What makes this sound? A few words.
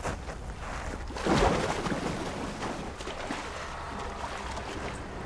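car engine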